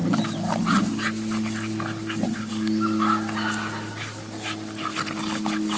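Two dogs play-fighting and chasing on grass: faint scuffling and brief play noises from the dogs, over a steady low hum.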